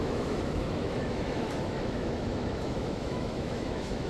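Steady low rumble of heavy rain pouring down on the building's roof, heard from inside.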